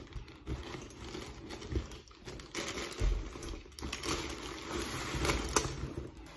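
Crinkling and rustling of a cloth dust bag and plastic wrapping as a handbag is pulled out of them, in irregular rustles that get busier from about two and a half seconds in.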